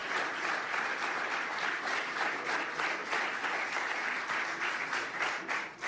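Audience applauding: dense, steady clapping that dies away just before the end.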